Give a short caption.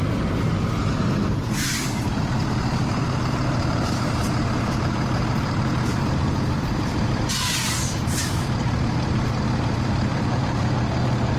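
Truck engine running steadily.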